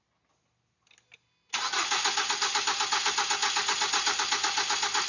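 2007 Ford Fusion's four-cylinder engine being cranked by its starter with the ignition coils unplugged (no spark). It starts about one and a half seconds in and turns over continuously in an even, rapid chug of several compression pulses a second, without stalling. The mechanic attributes the engine's no-start to a timing problem: it is out of time.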